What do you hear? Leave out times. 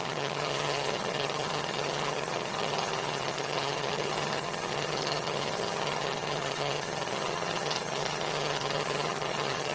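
Film projector running with a steady mechanical whir and clatter.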